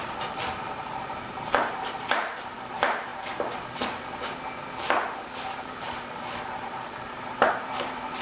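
Chef's knife chopping green bell pepper on a cutting board: irregular sharp knocks of the blade striking the board, the loudest about seven and a half seconds in.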